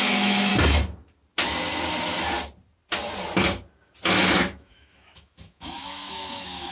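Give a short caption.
Parkside cordless drill-driver running in many short bursts as it drives screws into OSB panelling, its motor whine rising and falling in pitch and stopping and starting abruptly, with a few sharp knocks in between.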